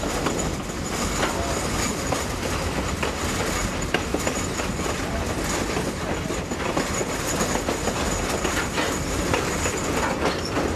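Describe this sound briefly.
Passenger train rolling along, its steel wheels running on the rails in a steady rumble dotted with clicks, heard through the open window of the moving car.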